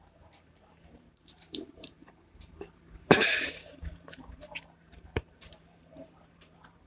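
A small piece of paint-covered bubble wrap dabbed and pressed onto paper: scattered soft, sticky taps and plastic crinkling, with one louder rustle lasting about half a second a little over three seconds in.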